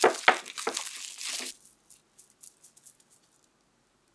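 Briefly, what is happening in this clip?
A small wire whisk beats strawberry puree in a glass bowl, its wires clicking rapidly against the glass.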